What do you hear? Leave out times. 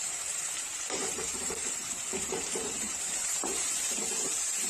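Onion, tomato and green chilli masala sizzling in an old iron kadhai while a metal spatula stirs and scrapes through it, with a few sharp knocks of the spatula on the pan.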